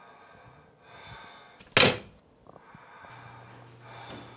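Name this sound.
impact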